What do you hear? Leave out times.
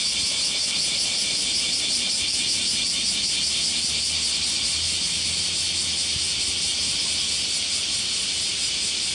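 High-pitched insect chorus: a steady, shrill drone with a fast, even pulse.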